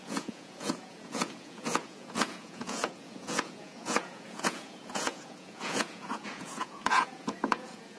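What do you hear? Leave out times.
Kitchen knife slicing onions on a plastic cutting board.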